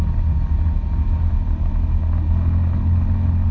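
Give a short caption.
ATV engine running as it is ridden along a dirt track.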